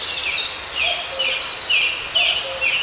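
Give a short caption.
Several songbirds singing over each other.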